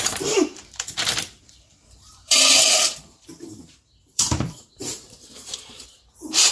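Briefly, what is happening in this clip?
Handling noises.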